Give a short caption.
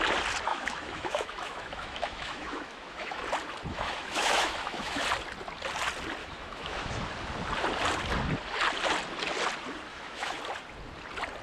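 Water sloshing and swishing around a person's legs as they wade out through shallow surf, in irregular surges with each step, with wind rumbling on the microphone.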